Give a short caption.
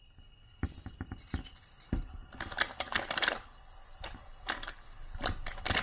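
Live-steam model engine with a single vertical cylinder, run on steam from its own boiler: clicks, knocks and a short hiss as the steam valve is opened and the flywheel is turned by hand.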